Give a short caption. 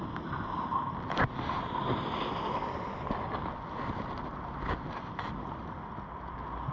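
Skis carving and scraping over groomed snow, swelling with each turn, with wind rushing over the microphone.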